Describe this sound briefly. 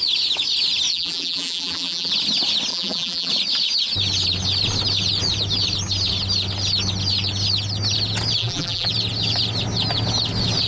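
A box of about fifty day-old chicks peeping constantly in a dense, high chorus.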